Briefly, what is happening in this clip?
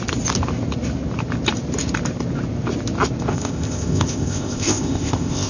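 Newborn pit bull terrier puppies nursing at their mother: many small clicks and rustles over a steady low hum.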